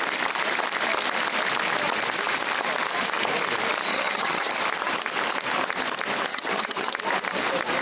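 A large crowd applauding, a dense steady patter of many hands clapping.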